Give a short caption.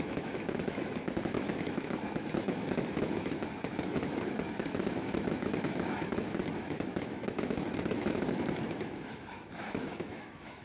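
Pyrotechnic show crackling and popping in a dense, rapid stream of small bangs from sparkling fountains and crackling aerial stars.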